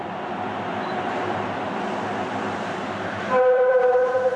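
Rubber-tyred Sapporo subway train approaching the station through the tunnel, its running noise building, then sounding its horn about three and a half seconds in: one steady blast lasting about a second.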